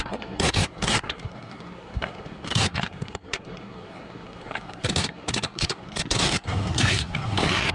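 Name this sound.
impact wrench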